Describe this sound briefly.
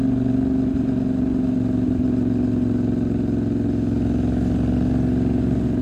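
CFMOTO 450SR's parallel-twin engine pulling through the gears.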